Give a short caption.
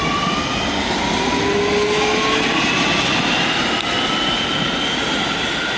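Kawasaki R211S subway train accelerating out of the station. Its propulsion gives a stacked whine that climbs steadily in pitch.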